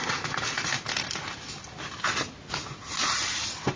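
A sheet of paper being folded and creased by hand: faint, scattered rustles and crinkles, with a sharper crack followed by a short rub about three seconds in.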